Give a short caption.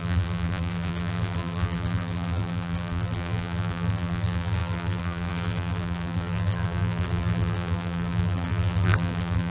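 Steady outdoor ambience: a continuous high-pitched insect drone over a low rumble, with a few faint clicks and rustles.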